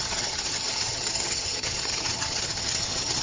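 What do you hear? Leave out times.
MIG welding arc from a TOPGUN MIG-315VS welder burning solid wire on 8 mm steel plate, set to about 180 amps and 22.2 volts, running as one steady hiss without a break.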